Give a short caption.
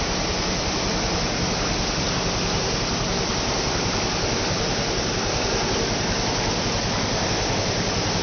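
Tissue paper production machinery running: a loud, steady rush of noise with a faint low hum underneath and no breaks.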